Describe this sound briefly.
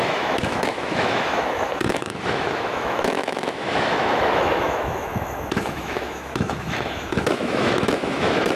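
Total FX Trafalgar combined multi-shot firework cake firing.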